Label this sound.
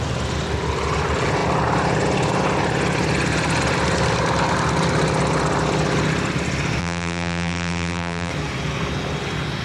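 light aircraft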